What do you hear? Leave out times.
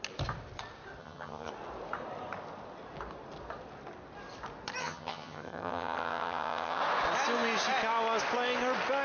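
Table tennis rally.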